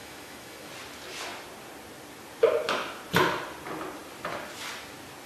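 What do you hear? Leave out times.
Countertop blender: a few light taps and scrapes as baking powder goes into the batter in the glass jar, a couple of knocks.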